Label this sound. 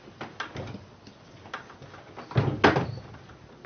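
knocking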